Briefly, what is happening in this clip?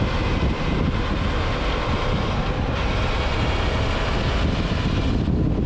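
Suzuki V-Strom 650 XT's V-twin engine running at road speed under heavy wind rumble on the microphone, its pitch drifting slowly up and down.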